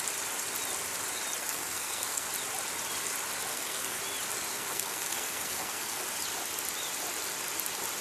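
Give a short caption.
Heavy rain pouring down onto flooded ground, a dense, steady hiss.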